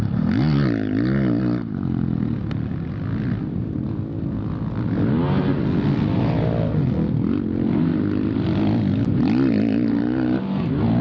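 Motocross bike engines revving hard, the pitch climbing and dropping again and again with the throttle.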